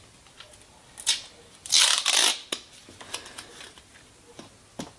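Adhesive tape being pulled off the roll and torn, a loud rasping rip about two seconds in after a shorter one, followed by a few light clicks and taps as the strips are handled.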